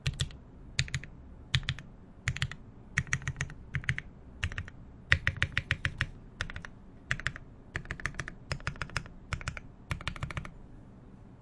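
Mechanical keyboard typing: short clusters of sharp keystrokes on a hineybush TKL One with lubed Marshmallow switches, a half FR4 plate and GMK Taro keycaps. The typing stops about a second before the end.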